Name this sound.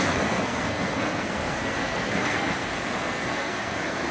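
ocean waves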